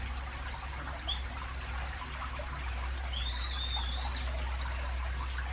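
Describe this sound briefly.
Shallow stream trickling between concrete channel walls over a steady low rumble of traffic from a busy road bridge nearby.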